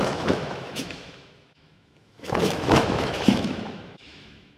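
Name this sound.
karate kick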